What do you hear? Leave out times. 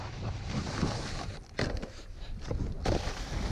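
Snowboard sliding and scraping over snow, with wind rushing over the action camera's microphone. The noise drops out briefly a few times.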